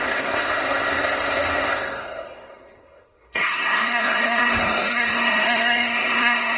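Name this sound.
fire alarm horn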